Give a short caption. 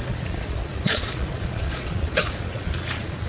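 Steel ladle knocking and scraping in a wok while stir-frying shredded banana blossom and cow stomach, with sharp clinks at irregular intervals. Insects chirr steadily at a high pitch underneath.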